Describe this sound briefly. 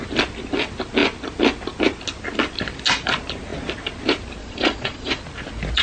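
Close-up crunching and chewing of crisp, unripe baby mango: a quick run of sharp bites and crunches.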